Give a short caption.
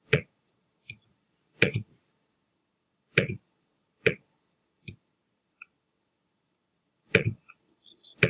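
Computer mouse clicking: sharp single clicks and quick double clicks at irregular intervals, with silence between.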